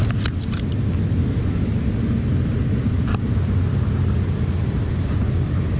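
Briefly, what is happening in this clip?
Steady low rumble of wind buffeting the camera microphone.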